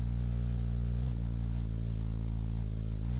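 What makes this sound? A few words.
drone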